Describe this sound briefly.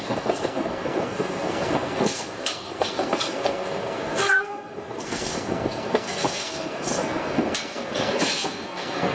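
BDZ Class 07 'Ludmilla' diesel locomotive's Kolomna V16 engine running as it hauls the train.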